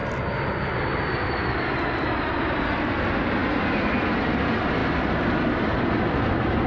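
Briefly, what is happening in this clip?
Formation of Mitsubishi F-2 fighter jets flying over, their jet engine noise growing steadily louder as they approach.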